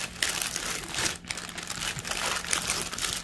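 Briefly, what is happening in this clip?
Clear plastic bag crinkling and crackling as strips of diamond-painting drills are pushed back into it, with many sharp crinkles throughout.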